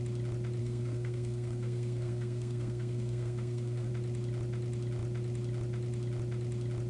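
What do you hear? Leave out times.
A steady low hum with a fainter, higher tone above it, unchanging throughout.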